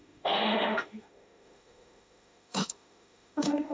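Small noises picked up by a participant's microphone on a video call: a short breathy or coughing burst, then dead silence, then two sharp clicks with some handling noise after the second.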